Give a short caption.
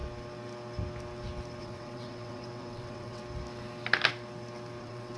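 Steady electrical hum made of several constant tones, with scattered faint low bumps and a couple of short clicks.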